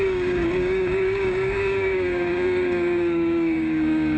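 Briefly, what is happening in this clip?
Kawasaki ZX-6R 636 inline-four engine at racing speed, heard from on board over wind rush.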